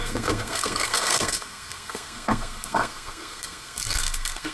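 Trading card packs being lifted out of a hobby box and handled, their wrappers rustling and crinkling, with two sharp clicks about two and a half and three seconds in.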